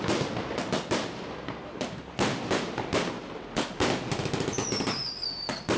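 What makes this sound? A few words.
firecrackers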